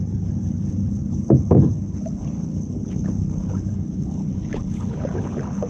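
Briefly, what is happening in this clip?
Small wooden outrigger boat being paddled and drifting: water lapping at the hull, with a few sharp knocks of the wooden paddle against the hull.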